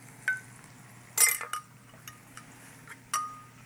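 A few faint clinks of a spoon tapping a blender jar and a glass dish while sauce is scraped out, each with a short ring, over a low steady room hum.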